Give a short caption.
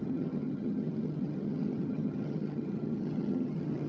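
Cabin noise of a Ryanair Boeing 737-800 on its landing roll.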